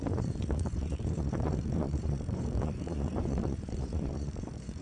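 Loud, gusting wind rumble on the phone's microphone from riding along at speed.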